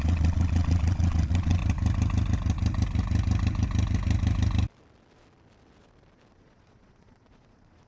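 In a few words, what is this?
motorcycle engine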